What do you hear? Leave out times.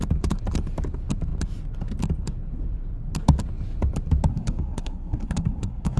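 Typing on a laptop keyboard.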